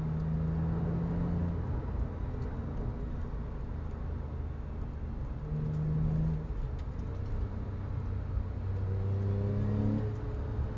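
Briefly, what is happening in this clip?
Porsche 911 997.2 Carrera 4S 3.8-litre flat-six with sport exhaust, heard from inside the cabin at highway speed over steady tyre and road noise.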